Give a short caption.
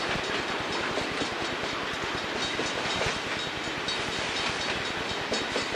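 Southern Pacific freight cars, autoracks and boxcars, rolling steadily past at close range, a continuous rumble with the clatter of wheels on the rails.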